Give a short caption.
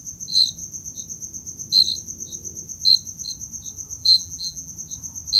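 Crickets chirping.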